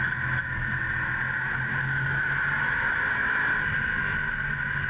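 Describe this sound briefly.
Modified race car's engine running hard at racing speed, heard on board, its pitch rising and falling slowly as the throttle changes through the turns and down the straights.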